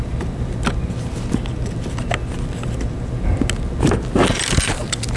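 Small clicks, taps and rattles of plastic and metal parts handled while a fan is bolted onto a 3D printer's X carriage, with a louder clattering rattle about four seconds in.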